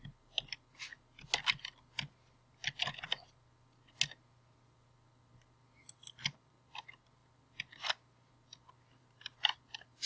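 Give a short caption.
Typing on a computer keyboard: irregular runs of keystrokes.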